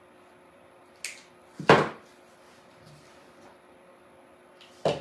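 Hand clippers snipping through the wire stems of artificial flowers: a light click, then a sharp snap about one and a half seconds in, the loudest, and another snap near the end.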